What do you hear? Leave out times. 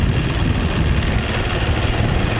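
Vintage motorcycle engine running steadily under way, mixed with loud wind rush on the microphone.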